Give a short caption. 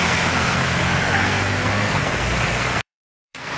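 Heavy rain falling steadily while motor vehicles drive through flood water on the road.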